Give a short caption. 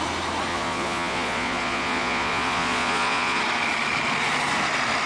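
Engine of a double-decker bus running as the bus pulls past close by, over steady traffic noise.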